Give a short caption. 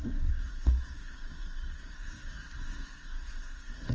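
Low rumbling with irregular soft thumps and knocks, typical of wind and handling noise on a GoPro's microphone while the camera is held nearly still, with a faint steady hiss higher up.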